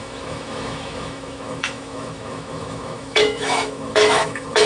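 Wooden spatula knocking and scraping against an electric skillet. There is a light click a couple of seconds in, then four sharp knocks, each with a short ring, in the second half.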